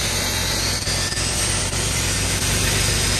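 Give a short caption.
Handheld angle grinder with an abrasive cutoff wheel cutting steel rectangular tubing: a steady, hissing grinding screech from the wheel biting into the metal.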